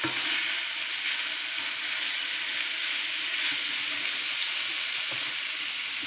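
Sweet yellow zarda rice sizzling steadily in a frying pan on a gas flame, with a metal spoon stirring through it and faint light scrapes against the pan.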